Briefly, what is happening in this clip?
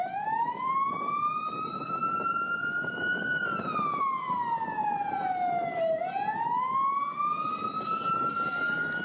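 Vehicle siren sounding a slow wail.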